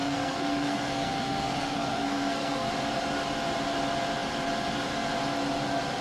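ProForm Crosswalk treadmill running: its brushed DC drive motor and belt hum steadily with a few held tones, mixed with the whoosh of two added computer turbo cooling fans. The motor, fitted with new brushes and a new MC2100 control board, runs evenly without bogging down.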